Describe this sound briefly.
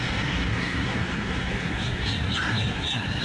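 Wind buffeting the microphone.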